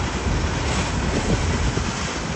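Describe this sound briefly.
A steady rushing noise.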